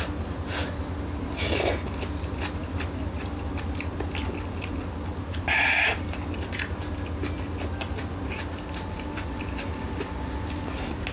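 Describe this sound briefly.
Close-up eating sounds.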